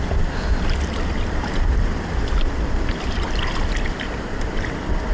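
Shallow river water sloshing and splashing around wading legs, with wind rumbling on the microphone.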